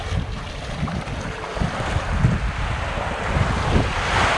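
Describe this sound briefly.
Small waves washing up and draining back on a sandy shore.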